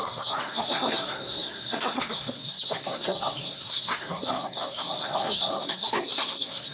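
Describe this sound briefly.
Farmyard chickens and pigs feeding on the ground: scattered clicks and knocks of pecking and rooting, with occasional hen clucks, over a fast, steady high chirping.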